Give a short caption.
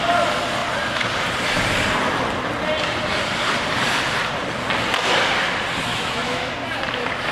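Ice hockey game heard from the stands of an indoor rink: skates scraping the ice, sticks and puck clacking and thuds against the boards, under the shouts and chatter of players and spectators.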